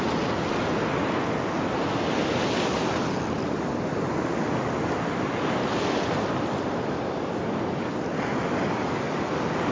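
Ocean surf breaking and washing through the shallows: a steady rush of white water that swells every few seconds as each wave surges in.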